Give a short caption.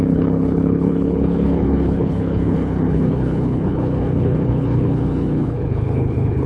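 Adventure motorcycle's engine heard from on board while riding.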